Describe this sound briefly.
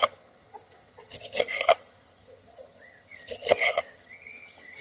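Kitchen knife slicing through a lemon onto a wooden cutting board: five cuts, each ending in a knock on the board.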